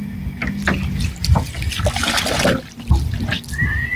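Water lapping and splashing around a small boat, with scattered small knocks, a brief louder rush of splashing about one and a half seconds in, and a short rising whistle near the end.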